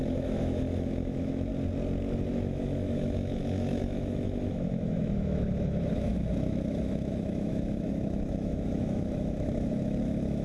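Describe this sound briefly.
Racing kart engine at speed, its note dropping and climbing back again several times as the kart slows for corners and accelerates out of them.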